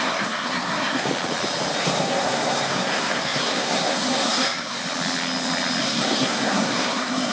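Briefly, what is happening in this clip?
Light turbine helicopter of Bell 206 JetRanger type running on the ground: steady engine noise with a thin high whine held throughout.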